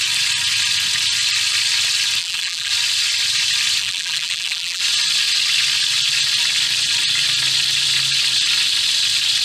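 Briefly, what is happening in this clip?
Cooking oil heating in a metal wok.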